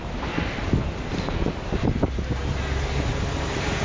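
Wind on the microphone over city street noise. Several sharp knocks come in the first half, and a steady low hum sets in a little past halfway.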